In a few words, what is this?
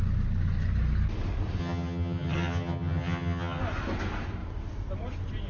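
scaffolding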